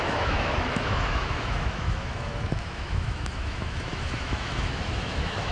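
Jet engines of a Boeing 737-800 (CFM56 turbofans) as it rolls out on a wet runway after landing, with a loud, even jet roar and the hiss of spray. The roar eases a little partway through as the aircraft slows.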